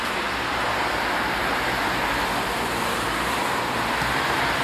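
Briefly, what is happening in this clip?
Steady rushing outdoor background noise with faint distant voices of players.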